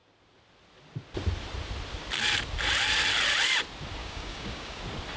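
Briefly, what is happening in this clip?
Ridgid Gen5X 18V cordless impact driver driving screws into a two-by-four and plywood.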